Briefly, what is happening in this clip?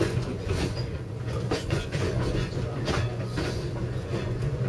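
A moving Wabash caboose heard from inside: a steady low rumble of the car riding the rails, with frequent irregular clicks and clanks from the wheels and running gear.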